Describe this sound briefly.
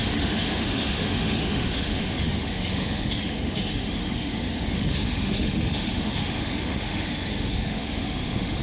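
Steady loud turbine-engine noise on an airfield apron: a full roar with a thin high whine over it.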